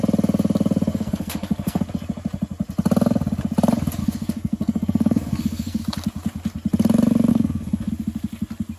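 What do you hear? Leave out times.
Homemade buggy's 110cc petrol engine running under way, its note rising and falling as the throttle is worked, with scattered knocks and rattles from the bare steel-tube frame over rough ground.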